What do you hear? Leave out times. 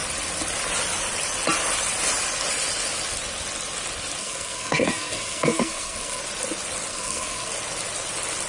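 Okra, onion and tomato sizzling in a steel pot as a wooden spoon stirs them, the dish nearly cooked.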